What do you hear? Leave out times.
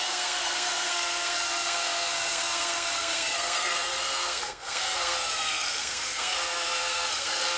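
Ego CSX5000 battery-powered chainsaw cutting through a large hardwood log under load: a steady electric motor whine with chain rasp.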